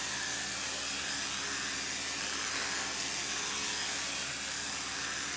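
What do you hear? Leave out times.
Janilink carpet steam cleaner's vacuum motor running steadily, with the hiss of suction through the hand tool changing as it is pushed and pulled over the wet carpet, drawing up water.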